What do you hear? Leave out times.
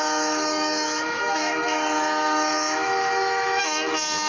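Air horns of Indian Railways WAP7 and WAP4 electric locomotives sounding together in long, loud, overlapping blasts. The blend of tones shifts a few times as one horn's note starts or stops.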